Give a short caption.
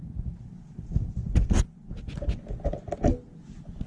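A run of irregular clicks and knocks on a laptop keyboard and its plastic case, mixed with handling noise from the camera held right against the keys.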